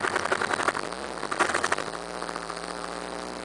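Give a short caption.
Motorcycle engine running steadily under way, heard from an onboard camera with wind and road noise and the hum of surrounding scooter traffic.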